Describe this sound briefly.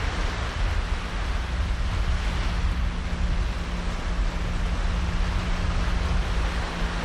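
Waves washing on the shore with wind rumbling on the microphone, under the low steady drone of a distant Sea-Doo jet boat's engine running at speed.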